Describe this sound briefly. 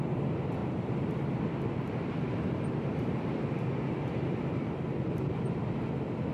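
Mercedes-Benz Actros lorry cruising at motorway speed, heard from inside the cab: a steady, even diesel engine drone with tyre and road noise.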